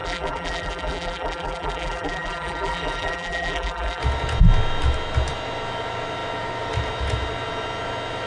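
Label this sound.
machine hum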